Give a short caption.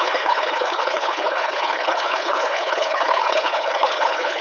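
Small woodland stream running over rocks in a little cascade: a steady, even rush of splashing water with no deep rumble.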